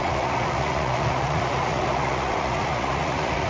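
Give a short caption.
Steady running noise of a Thomson-East Coast Line CT251 metro train moving through a tunnel, heard from inside the leading car: an even, unbroken rumble of wheels on rail and air.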